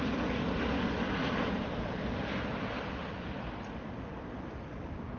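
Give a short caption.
Jet airliner engines.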